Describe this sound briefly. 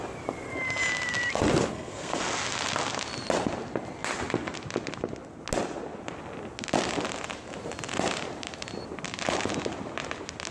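Many fireworks going off at once on all sides: a dense, irregular run of bangs, pops and crackles, some sharp and close, others fainter and farther off.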